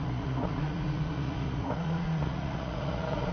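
Kawasaki ZX-10R's inline-four engine running at steady cruising revs under wind rush on the microphone, its pitch dipping briefly about half a second in and stepping up slightly about one and a half seconds in.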